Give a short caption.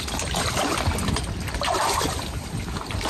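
Water splashing and sloshing unevenly as otters move about in their pool.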